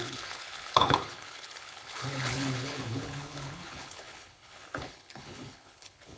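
Spaghetti and beaten egg with parmesan sizzling in a hot pan as they are stirred and tossed with a wooden spoon, the sizzle fading toward the end. A sharp knock about half a second in.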